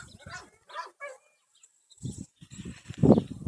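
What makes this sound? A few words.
dog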